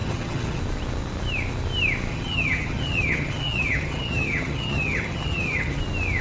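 A bird calling a series of about nine clear whistled notes, each sliding down in pitch, at roughly two notes a second, starting about one and a half seconds in.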